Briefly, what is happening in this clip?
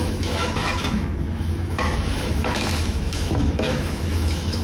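Hands handling a pair of sweatpants on a wooden table: soft fabric rustling with scattered light knocks and taps against the tabletop, over a low steady hum.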